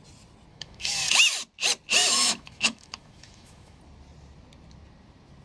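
Cordless drill-driver driving a wood screw into a plywood loom frame: two runs of about half a second and two short blips about half a second in, the motor's pitch sagging as the screw bites into the wood.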